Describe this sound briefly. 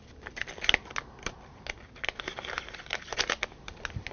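Scissors snipping into a Lego Minifigures blind bag, with the bag crinkling as it is handled and pulled open.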